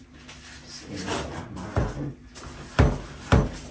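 Gloved hands mixing and kneading pide dough in a plastic basin: rustling and squishing of the disposable gloves in the sticky dough, with three dull thumps about two, three and three and a half seconds in.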